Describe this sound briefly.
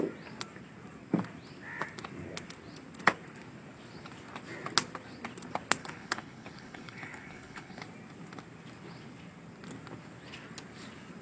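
Crows cawing in runs of short repeated calls, with scattered sharp clicks and slaps.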